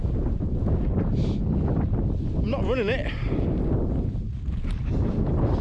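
Wind buffeting the microphone: a steady low rumble throughout, with a brief vocal sound from the runner about three seconds in.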